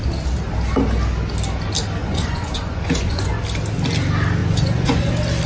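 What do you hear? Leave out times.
Soft wet squishing of rice being mixed with curry by hand, with scattered small clicks and smacks, over a steady low hum.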